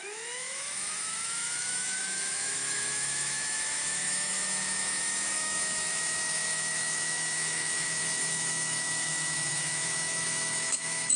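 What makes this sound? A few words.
electric motor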